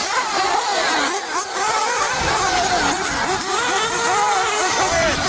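Engines of several 1/8-scale off-road RC buggies racing at once, their high whines rising and falling as they accelerate and lift off.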